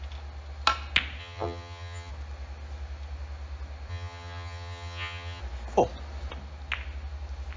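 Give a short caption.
Snooker cue tip striking the cue ball.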